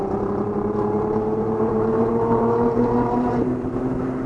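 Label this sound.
car engine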